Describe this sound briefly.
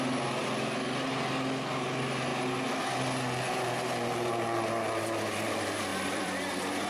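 Semi truck's diesel engine running hard under load while dragging a weight-transfer sled, a loud steady drone.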